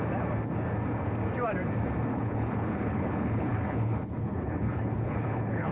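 Steady airliner flight-deck noise of engines and airflow on the approach, with a steady low hum underneath. A faint voice comes through briefly about one and a half seconds in.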